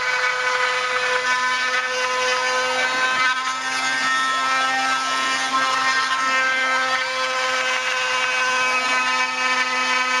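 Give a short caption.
Spindle of a home-built CNC router running with a steady high whine while a small end mill cuts a profile in a wood sheet.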